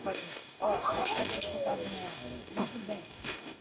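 Several people talking in the background, mixed with a few sharp crunches of footsteps on dry leaf litter and twigs, clustered about a second in.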